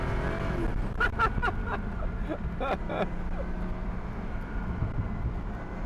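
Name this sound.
car engine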